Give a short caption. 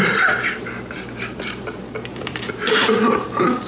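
Close-up chewing and crunching on pickles: irregular crisp crunches and wet mouth clicks.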